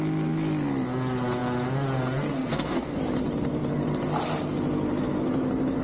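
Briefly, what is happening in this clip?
Skylift truck's engine running steadily.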